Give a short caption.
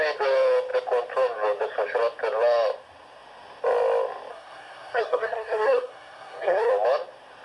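A man speaking over a telephone line, his voice thin with the low end cut away.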